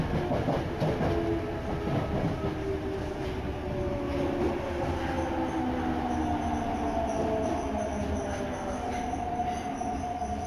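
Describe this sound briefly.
Yokohama Municipal Subway Blue Line train heard from inside the car.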